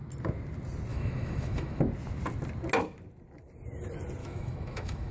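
The hood of a 2012 Hyundai Sonata being unlatched and raised by hand: a few light clicks and one sharper knock about two and a half seconds in, over a steady low background.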